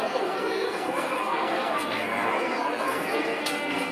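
Crowd chatter: many people talking at once in a steady, overlapping babble of voices.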